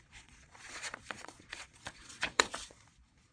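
Paper cards and journal pages rustling and sliding as they are handled, with several sharper crinkles, the loudest a little past halfway.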